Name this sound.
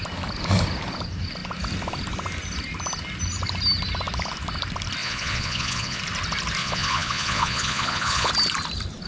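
fishing lure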